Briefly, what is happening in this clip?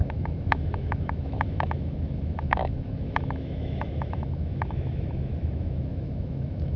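Steady low rumble of wind on the microphone.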